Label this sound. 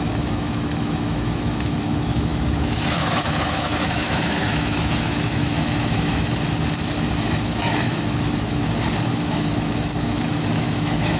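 grill sizzle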